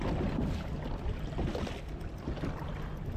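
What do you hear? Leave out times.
Wind rumbling on the microphone aboard a boat on open water, with irregular splashes of waves against the hull.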